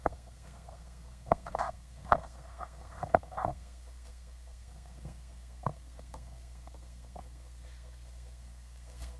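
Scattered sharp clicks, taps and short rustles, busiest in the first half, over a steady low hum.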